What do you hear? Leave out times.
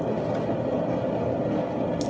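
Gas forge burner running with a steady rushing noise, and a few faint light metal clicks over it.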